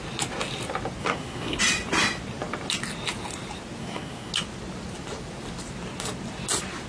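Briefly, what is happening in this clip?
Close-miked chewing and biting of a burger and fried food, with irregular sharp crunches and wet mouth clicks.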